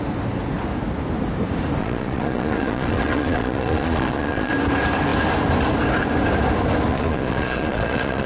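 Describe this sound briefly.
Street trams running on rails.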